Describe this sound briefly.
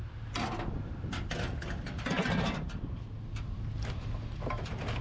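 Scrap metal pieces clanking and knocking irregularly as they are handled and shifted in a plastic trash can, over a steady low hum.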